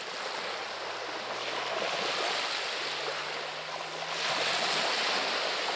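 Small sea waves washing onto a pebble beach: a steady hiss of surf that swells louder as a wave comes in about four and a half seconds in.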